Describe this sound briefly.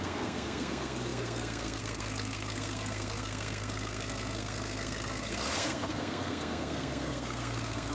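A 402 cubic-inch big-block Chevrolet V8 with dual exhaust idles steadily.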